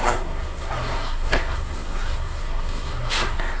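Light metallic clinks and knocks, a few scattered ones, as a bare motorcycle frame is handled and jacked up on a lift table, over a steady low hum.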